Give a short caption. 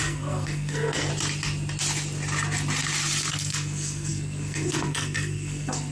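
Handling of a plastic fashion doll and its fabric skirt: scattered small clicks and rustles.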